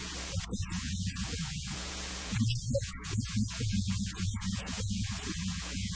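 Low electrical mains hum on the recording, with faint, irregular muffled sounds coming and going over it, a little louder about two and a half seconds in.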